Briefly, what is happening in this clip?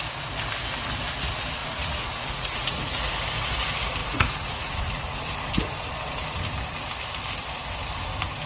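Chicken pieces frying in oil in a karahi: a steady, high sizzling hiss, with a few brief sharp clicks scattered through.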